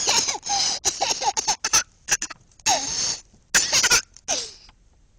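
Toddler laughing hard in about five breathy, coughing bursts with short squeals, stopping a little before the end.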